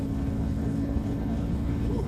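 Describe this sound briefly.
Modified 2018 Audi RS3's turbocharged five-cylinder engine, with a full turbo-back exhaust and an E85 tune, under full throttle from inside the cabin in a roll race from 60 mph in third gear. Its pitch climbs through the gears and drops at each upshift.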